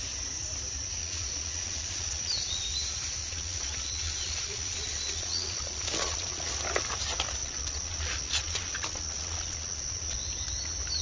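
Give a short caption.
Steady high-pitched insect drone over a low rumble, with scattered light clicks and a few short faint chirps.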